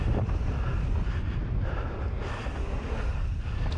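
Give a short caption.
Wind buffeting the microphone of a camera riding on a mountain bike, over the steady sound of knobby tyres rolling on dirt singletrack. A few short knocks and rattles from the bike come through.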